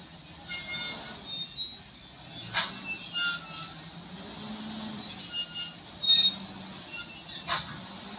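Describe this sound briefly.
Heavy truck's brakes squealing in repeated high-pitched squeals as it creeps along a slippery mud track, over the low hum of its engine.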